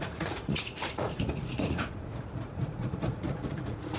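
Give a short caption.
Scattered knocks and clicks of a freshly steamed wooden strip being bent over a wooden form and clamped in place.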